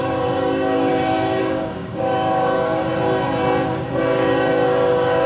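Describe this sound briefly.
Union Pacific GE AC45CCTE locomotive's multi-chime air horn sounding a series of long and short blasts as the train approaches.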